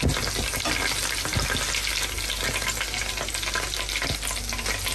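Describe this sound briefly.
Hot oil sizzling steadily as skewered chicken pieces shallow-fry in a pan.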